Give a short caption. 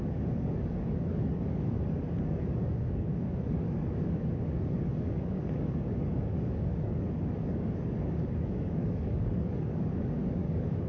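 Airbus A320 cabin noise in flight: a steady low drone of the jet engines and airflow, heard inside the passenger cabin.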